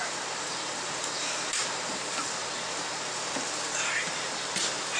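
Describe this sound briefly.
Scattered short throat noises, swallows and small vocal sounds from a man drinking mustard, about ten brief ones spread through, over a steady hiss.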